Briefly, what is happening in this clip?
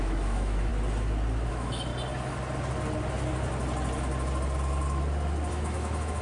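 Road traffic with the heavy diesel engines of a dump truck and a bus running in a low, steady rumble, and motorcycles passing close by.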